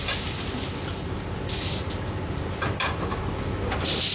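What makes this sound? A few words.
frying pan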